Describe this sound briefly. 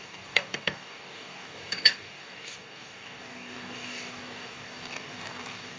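Rice-flour and milk slurry poured from a plastic jug in a thin stream into a pot of boiled milk: a soft pouring and splashing.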